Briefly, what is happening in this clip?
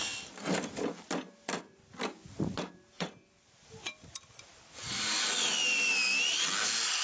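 Electric angle grinder cutting through the steel mounting tabs of a rusty mower deck, its whine wavering as the disc bites into the metal. Two long cuts.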